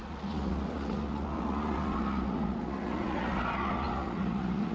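Electric go-karts running around the track, with a steady hum and heavy wind rumble on the microphone.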